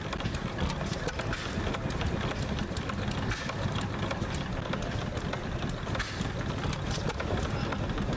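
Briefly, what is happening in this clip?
Antique vertical stationary gas engines running, including an International Harvester Famous vertical engine, with a steady low chugging and frequent sharp clicks and knocks from their moving parts.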